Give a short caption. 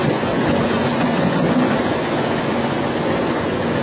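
All-Fill Model 1545 multi-head piston filling machine running, filling plastic bottles on a conveyor: a steady mechanical hum with scattered clicks and knocks.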